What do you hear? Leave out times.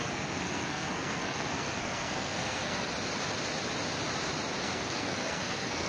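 Floodwater pouring over a dam spillway and churning in the river below: a steady, loud rush of water.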